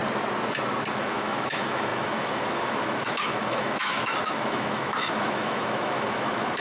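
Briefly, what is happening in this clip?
Irregular clinks and taps of a spoon against a metal ring mold and plate as risotto is packed into the mold, over a steady background hiss.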